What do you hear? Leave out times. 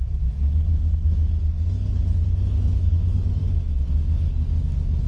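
Off-road pickup truck's engine running hard as it crawls up a rough wooded trail, the revs rising and falling under load.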